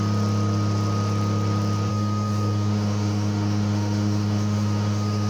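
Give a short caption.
GE 80-ton center-cab switcher's Cummins diesel engine running hard and steady, heard from the car right ahead of the locomotive. Only one of its two engines is working, the other shut down after a failure.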